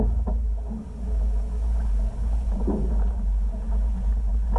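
Steady low rumble of a boat on its trailer being towed slowly up the slipway by a car.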